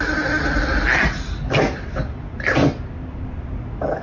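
A dog giving three short, sharp barks a little under a second apart, over a steady background hiss.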